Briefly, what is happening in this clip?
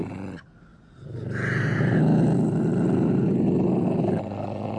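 Ocelot growling.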